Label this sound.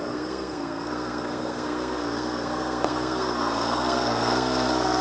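tractor engine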